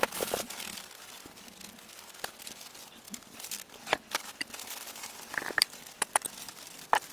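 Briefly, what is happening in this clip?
Paper towels and a cloth rag rustling and crinkling as gloved hands wipe rust-remover residue off metal vise parts, with scattered light clicks of the parts being handled.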